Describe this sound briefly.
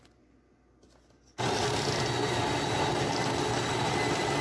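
Two short clicks.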